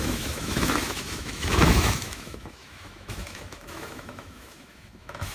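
Rustling and scraping of packing material being handled around an unboxed portable air conditioner, loudest about two seconds in, then quieter with a few light knocks.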